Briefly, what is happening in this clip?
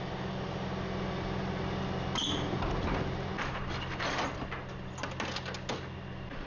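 Car-carrier truck's engine running with a steady low drone that changes pitch a few times, under clusters of metal clanks and knocks from the carrier's deck and door hardware.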